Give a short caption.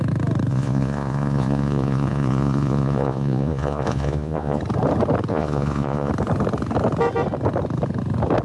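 Motorcycle engine running steadily while riding along a road, with wind on the microphone.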